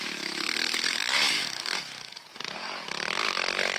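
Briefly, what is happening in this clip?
Enduro dirt bike engines revving hard and easing off again and again as the riders work through the course.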